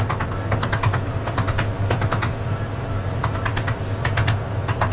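A hand patting a ball of jowar (sorghum) dough flat into a roti, making quick, irregular light pats and taps, over a steady low hum.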